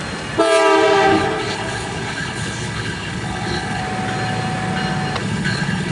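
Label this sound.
train horn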